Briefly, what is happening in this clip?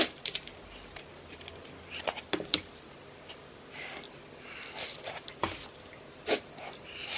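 Clam shells clicking and wooden utensils tapping against a ceramic pot as steamed surf clams are picked out and eaten. Irregular sharp clicks, several of them loud, with soft chewing between.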